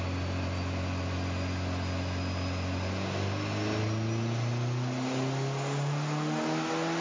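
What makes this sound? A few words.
car engine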